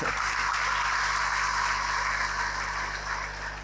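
Audience applauding and laughing after a joke, dying away over the last second or so.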